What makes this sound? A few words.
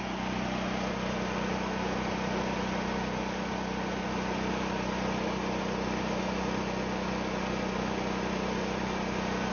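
generator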